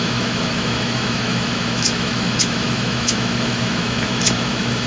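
A handheld lighter being flicked, four short sharp clicks spread over a few seconds, over a steady low hum.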